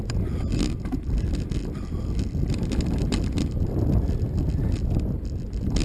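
Mountain bike riding over a dirt singletrack: a steady rumble of the tyres on the rough ground, broken by frequent sharp clicks and rattles from the bike as it goes over bumps and debris.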